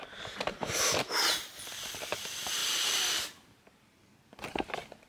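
A man's breath close to the microphone: one long hissing breath lasting over a second, about two seconds in, with scattered clicks and knocks from the camera being handled before and after.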